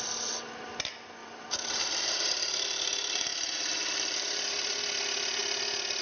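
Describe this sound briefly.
Freshly sharpened bowl gouge cutting the inside of a spinning wooden bowl on a wood lathe: a steady shearing hiss as shavings peel off, over the lathe's steady hum.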